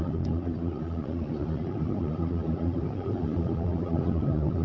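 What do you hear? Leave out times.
Car engine and tyre noise heard from inside a car driving up a winding mountain road: a steady low drone with a faint constant hum.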